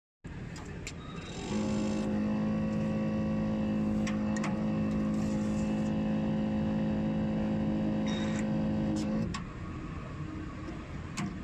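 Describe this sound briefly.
Automatic SMT carrier-tape splicing machine at work, its mechanism giving scattered sharp clicks.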